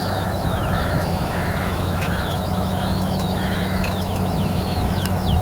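Distant crows cawing in a run of harsh calls, about two a second, that stops a little past the middle. Small songbirds twitter in short high chirps throughout.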